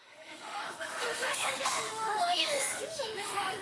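A brief moment of silence, then a room full of schoolchildren chattering with many overlapping voices, fading in within about half a second.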